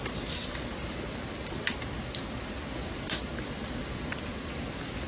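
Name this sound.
pliers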